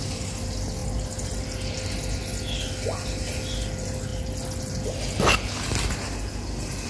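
Reef aquarium water circulating: faint trickling and dripping water over a steady low hum, with one sharper drip about five and a half seconds in.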